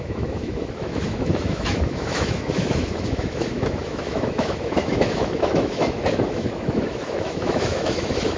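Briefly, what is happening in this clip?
Moving passenger train heard from the open coach door.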